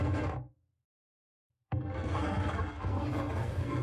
Sound effects > Other
Stone heavy - Scraping concrete
Granular heavy stone pushed onto a concrete surface. * No background noise. * No reverb nor echo. * Clean sound, close range. Recorded with Iphone or Thomann micro t.bone SC 420.
abrasive, avalanche, boulders, concrete, dirt, dust, earth, falling, granite, granular, gravel, grit, mountain, particles, pebbles, quarry, rock, rocks, rubble, rumble, scrap, scraping, stone, stones